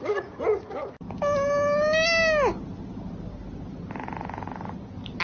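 A dog calls briefly at the start. About one and a half seconds in, a kitten gives one long meow that drops in pitch as it ends. Near the end, a louder, noisier sound starts.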